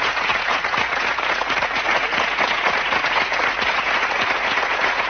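Audience applauding: a steady clatter of many hands clapping.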